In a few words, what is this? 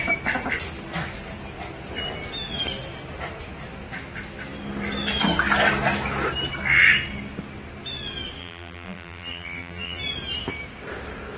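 duck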